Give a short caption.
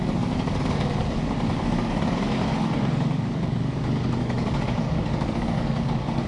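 Two-stroke Vespa scooter engine running steadily under the rider, mixed with the engines of the other motorcycles around it in heavy traffic.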